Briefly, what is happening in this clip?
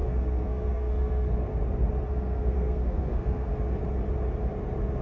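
A car driving, heard from inside the cabin: engine and tyre-on-road rumble.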